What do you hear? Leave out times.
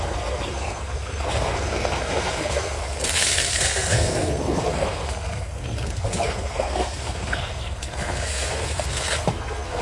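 African elephants wading and wallowing in a waterhole: steady sloshing and splashing of water, with a few sharper splashes now and then as the calves roll and thrash in the shallows.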